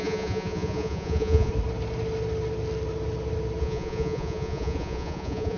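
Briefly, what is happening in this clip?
Seibu 2000 series electric train running, heard from inside the car.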